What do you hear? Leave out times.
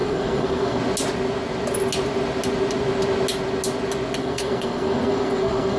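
Hammerstone striking a stone being knapped into a biface.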